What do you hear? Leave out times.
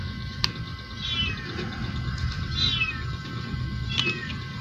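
Kitten meowing over and over.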